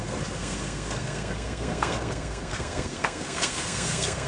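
Game-fishing boat's engine running with a steady low rumble, under wind buffeting the microphone and water rushing and splashing around the boat.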